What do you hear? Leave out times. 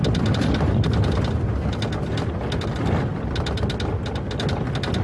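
Pickup truck driving on a gravel dirt road, heard from a roof-mounted microphone: wind buffeting and tyre rumble, with a rapid scatter of small clicks and rattles throughout.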